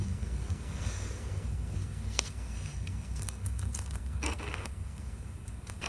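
Hamster biting and chewing a strip of raw yellow bell pepper: scattered small crisp clicks, with two short spells of crunching in the second half, over a steady low hum.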